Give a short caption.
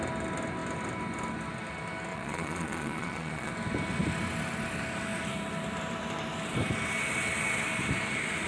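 Ride in an open-sided electric rickshaw on a paved road.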